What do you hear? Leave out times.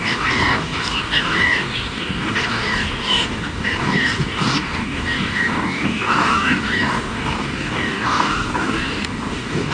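Many wetland birds calling over a swamp at dawn, a dense mix of overlapping calls.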